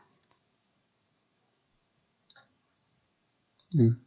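A few soft computer mouse clicks, scattered and sparse. The clicks come at the start, about half a second in, twice around two and a half seconds, and again just before the end.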